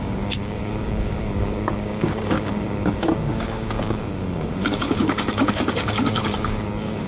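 A hand-held spice grinder grinding seasoning over a salad bowl, giving scattered crunchy clicks. About four and a half seconds in, a dressing bottle is shaken in a quick run of clicks lasting under two seconds. A steady low hum runs underneath.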